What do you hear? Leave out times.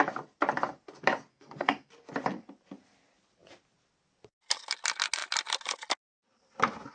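A plywood tilt mechanism with a toothed wooden sector clicks in a quick series of separate clicks as its handle is turned.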